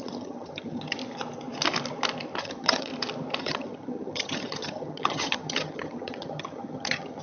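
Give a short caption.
A plastic bagged-salad bag crinkling and rustling in bouts as lettuce is shaken out onto a plate, with short clicks in between.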